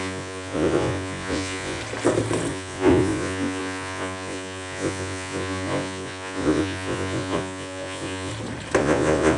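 A slotted plastic spatula stirring and mashing a simmering onion-tomato masala in a non-stick pan, in irregular strokes about once a second, with soft sizzling between them. The tomatoes have cooked soft.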